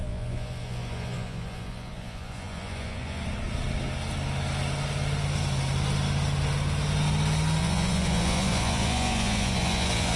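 Scammell Nubian Mk10E airfield fire tender's turbocharged Cummins V903 V8 diesel running as the truck drives past, growing steadily louder as it approaches, with tyre hiss on the wet tarmac. The engine note drops slightly as it passes near the end.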